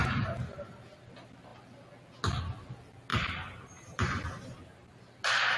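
Basketball bounced on a hardwood gym floor: four separate thumps with pauses between them, as a free-throw shooter dribbles before shooting. Near the end a louder burst of noise begins.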